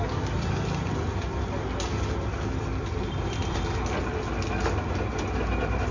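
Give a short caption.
Belt-driven sugarcane crusher running steadily, its ridged steel rollers pressing cane stalks, with a steady low hum and scattered sharp cracks.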